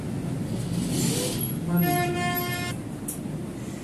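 A single steady pitched tone with several overtones, lasting just under a second about two seconds in, over low background noise.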